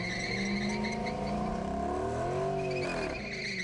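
2013 Dodge Challenger with a JLT cold air intake doing a burnout: the engine is held at high revs over a steady tyre squeal. About three seconds in, the revs swing up and then fall away.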